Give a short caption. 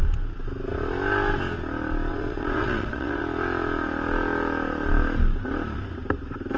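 Enduro motorcycle being ridden over rough trail, its engine pitch rising and falling again and again as the throttle opens and closes.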